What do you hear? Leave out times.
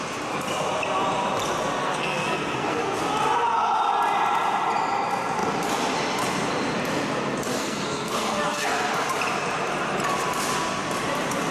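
Badminton being played in a large, echoing sports hall: sharp racket hits on the shuttlecock and footfalls on the court floor, over a steady background of voices.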